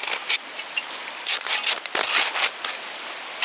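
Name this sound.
stream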